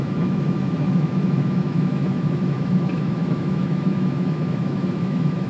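Steady cabin noise inside a Boeing 777-200 on approach with its flaps extended: engines and airflow as a low, even rumble with a thin constant tone above it.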